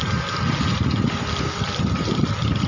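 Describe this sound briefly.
Wind buffeting the microphone of a camera riding along on a moving bicycle.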